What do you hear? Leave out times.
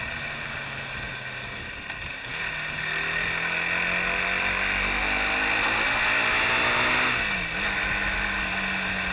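Mondial SMX enduro motorcycle engine running at moderate road speed, holding a fairly steady pitch.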